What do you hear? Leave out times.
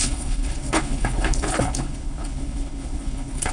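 Light, irregular small metallic clicks and taps as chain-nose jewellery pliers grip and bend the wire hook on a bead of a costume-jewellery bracelet, closing the deformed link.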